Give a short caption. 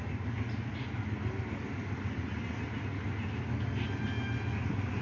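Diesel engine of a standing passenger train idling: a steady low drone that holds unchanged throughout.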